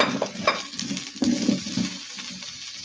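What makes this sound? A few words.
frying onions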